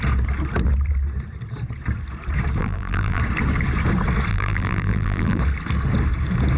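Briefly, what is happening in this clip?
Wind buffeting a bow-mounted action camera's microphone, with sea water splashing and sloshing around a sit-on-top surf kayak as it is paddled through small waves.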